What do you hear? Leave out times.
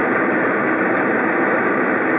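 Steady, even rushing noise of a kitchen fan running, with no rhythm or change.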